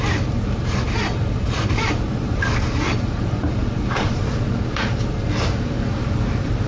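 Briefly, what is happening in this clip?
Kitchen knife slicing a tomato half on a cutting board: a series of short, faint cutting strokes as the blade goes through the skin and meets the board.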